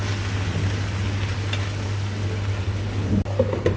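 Sliced leeks sizzling steadily in a frying pan. About three and a half seconds in, a glass pan lid clinks and rattles as it is set on the pan.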